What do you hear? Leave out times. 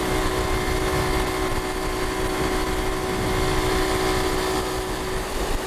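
Honda Pop 110i's small single-cylinder engine running at a steady cruising speed on the open road, its even drone mixed with wind rushing over the microphone.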